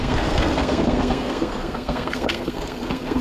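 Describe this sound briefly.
A 2020 Canyon Spectral AL 6.0 full-suspension mountain bike riding fast down a dirt trail, heard from a chest-mounted camera: continuous tyre noise on the ground with the bike and chain rattling, many sharp clicks and knocks over bumps, and a steady low hum underneath.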